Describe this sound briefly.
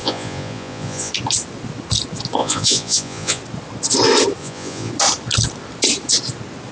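Scattered soft clicks, taps and brushing sounds of a person's hands striking and rubbing together while signing in sign language.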